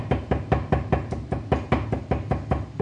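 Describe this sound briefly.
Kitchen knife mincing crushed garlic on a cutting board.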